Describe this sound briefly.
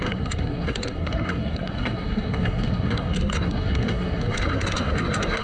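Bicycle being ridden over pavement, heard from a camera mounted on it.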